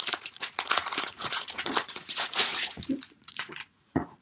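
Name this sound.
wrapping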